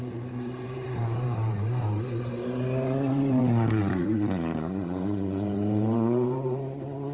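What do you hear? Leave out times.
Rally cars passing at speed on a loose dirt stage, engines revving hard, the pitch climbing and dropping again and again through gear changes and lifts.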